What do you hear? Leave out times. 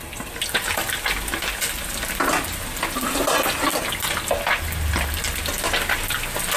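Catfish deep-frying in hot oil in a steel wok: continuous sizzling with frequent sharp pops and crackles of spitting oil.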